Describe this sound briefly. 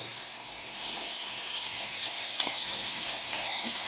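Hot oil sizzling steadily in a frying pan as masala-marinated tilapia (jilebi fish) are laid in one by one.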